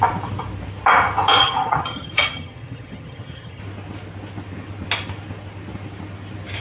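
A few sharp clinks and knocks of kitchenware being handled, loudest in a quick cluster around one and a half seconds in, with single ones later, over a steady low hum.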